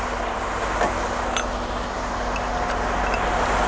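Semi-truck tractor's diesel engine idling steadily, with a few light clicks as the coiled air lines are handled.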